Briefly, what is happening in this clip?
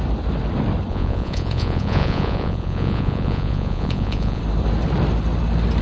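Beach buggy engine running as it drives, a steady low drone under a noisy rumble.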